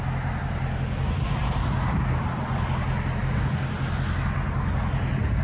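2005 Cadillac STS Northstar V8 idling steadily through a muffler-delete exhaust: stock catalytic converters and factory resonator kept, 2¼-inch pipes to the dual tips. A low, even exhaust note with no revving.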